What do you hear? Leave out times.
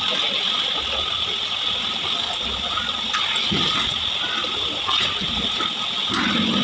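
Hot oil sizzling in a steady hiss as diced vegetables deep-fry in a wok, with occasional sharp taps of a metal spatula against the wok.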